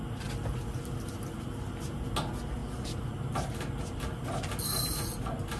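Fishing reel being cranked against a hooked fish, giving irregular clicks and ticks, with a brief high hiss about four and a half seconds in.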